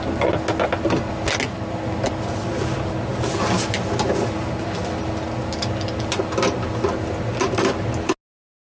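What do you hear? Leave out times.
Handling noise of a DVD player's sheet-metal case being turned over and worked on with a screwdriver.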